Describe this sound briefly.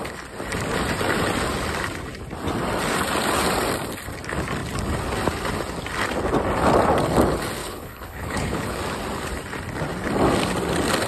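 Skis sliding and carving on snow.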